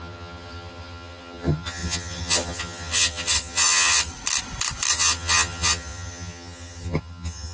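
Electric arc welder laying short tack welds on a steel bar: about a dozen brief bursts of crackling, sizzling arc in quick succession, the longest about half a second near the middle, with gaps between.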